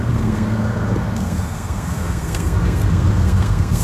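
Engine and road noise heard inside the cabin of a 2018 Honda Accord while it is being driven: a steady low hum.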